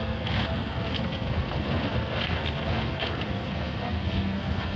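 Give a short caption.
Automatic car wash heard from inside the car: water spraying and streaming over the windows and body, a steady rushing with scattered sharper splashes.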